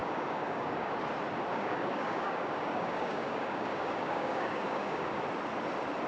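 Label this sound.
escalator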